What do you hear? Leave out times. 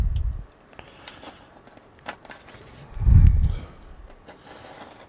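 Cardboard parcel handled on a desk while its packing tape is cut with a utility knife.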